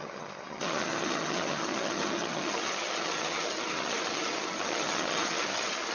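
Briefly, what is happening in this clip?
Harbor Freight Central Machinery portable band sawmill making a cut through a log: its gas engine runs at speed while the band blade saws through the wood as the saw head is pushed along the track.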